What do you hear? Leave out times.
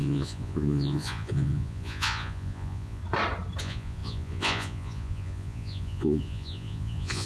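Scattered sharp clicks and taps of metal and plastic parts and small hardware being handled and fitted while assembling a barbecue grill by hand, about seven in all.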